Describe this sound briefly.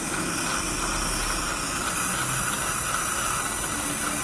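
Steady hiss of a dental suction mouthpiece drawing air and saliva from the patient's mouth.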